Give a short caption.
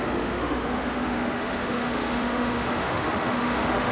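Kintetsu 2610 series electric train starting to pull out of a station, moving slowly: a steady running hum with a couple of faint held tones.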